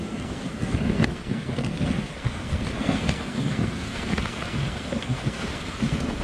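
Wind buffeting the microphone of a camera on a moving dog sled: a low, gusting noise that rises and falls without a break.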